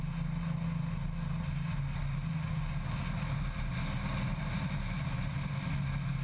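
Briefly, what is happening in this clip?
Honda Gold Wing motorcycle engine running steadily at road speed, its note shifting slightly in pitch now and then, with wind rush over the bike-mounted camera.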